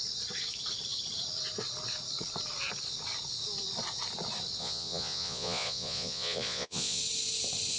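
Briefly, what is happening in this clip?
Steady high-pitched chorus of insects, with a few faint ticks and rustles.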